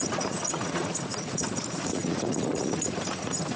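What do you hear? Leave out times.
A cart pony's hooves clip-clopping steadily along the road as it pulls the cart.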